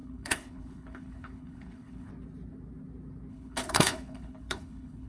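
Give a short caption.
Garrard 1025T auto changer cycling: a low steady hum of the running turntable under a series of sharp mechanical clicks and clacks from the change mechanism.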